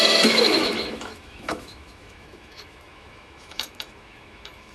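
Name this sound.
drill press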